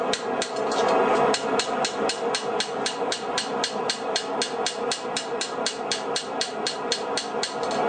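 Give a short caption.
Hand hammer striking a hot steel blade on a steel anvil in a rapid, steady run of blows, each ringing: the blade being forged at heat.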